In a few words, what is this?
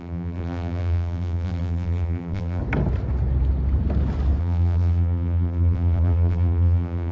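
wind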